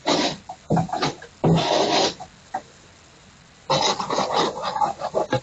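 Putty knife scraping filler over a plaster patch in short, irregular strokes, with a pause of about a second and a half in the middle.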